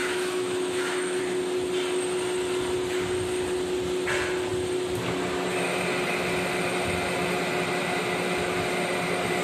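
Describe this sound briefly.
Metal lathe running steadily as it turns a steel shaft during thread cutting, a constant machine hum with a steady tone.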